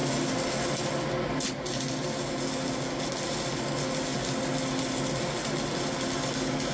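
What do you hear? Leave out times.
CO2-shielded flux-cored arc welding (FCAW) running a continuous arc up a vertical joint: a steady arc hiss and crackle with a low steady hum beneath it.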